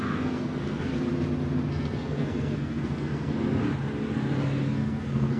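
Race car engines running out on the track, a steady drone of several pitches that shifts up and down every second or so.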